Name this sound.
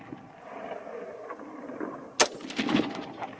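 rifle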